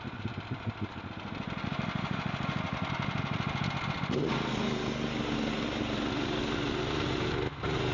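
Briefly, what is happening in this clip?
Petrol engine of a portable bandsaw mill running under load as the band blade saws through an oak log.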